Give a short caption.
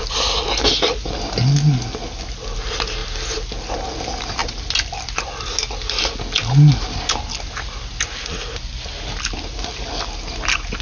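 Eating sounds: chewing and mouth noises over grilled mackerel and rice, with many short clicks of wooden chopsticks against an electric griddle and a bowl. Oil sizzles faintly on the hot griddle underneath.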